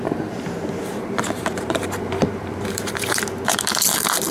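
Foil wrapper of a hockey card pack crinkling and tearing open in the hands. It starts as faint scattered crackles and gets loud and dense over the last second and a half.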